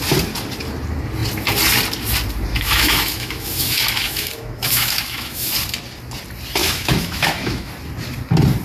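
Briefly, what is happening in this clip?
Short straw hand broom sweeping a concrete floor in quick, irregular strokes, brushing debris into a plastic dustpan.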